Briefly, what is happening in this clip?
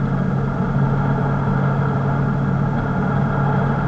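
Car engine and road noise from a car driving along, heard from inside: a steady drone whose low hum fades and returns.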